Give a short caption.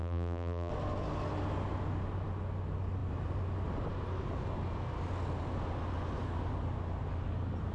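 Honda scooter's small engine running steadily while riding in traffic, a continuous low drone under road and traffic noise.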